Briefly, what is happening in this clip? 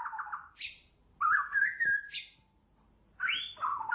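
White-rumped shama singing: varied phrases of quick whistled notes gliding up and down.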